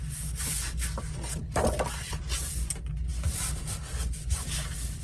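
A hand rubbing and smoothing a sheet of cardstock flat against another glued piece, a dry papery rubbing with small rustles and a brief squeak about one and a half seconds in.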